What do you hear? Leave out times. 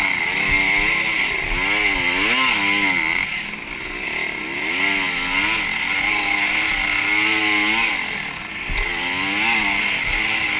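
Motocross dirt bike engine revving up and falling back again and again as the rider works the throttle through the gears, heard close up over a steady wind rush.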